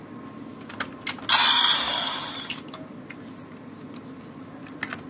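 Plastic clicks and snaps as raise buckles are pulled from and slotted into a Bandai DX Desire Driver toy belt, with a short loud burst of noise about one and a half seconds in and a quick run of clicks near the end, over a low steady hum.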